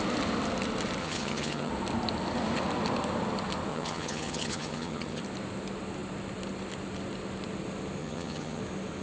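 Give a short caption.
Road traffic going by.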